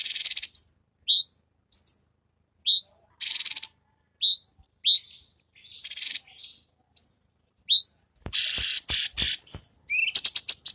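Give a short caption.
Recorded songs of cucak cungkok, cililin and kapas tembak songbirds mixed as a masteran (tutor track).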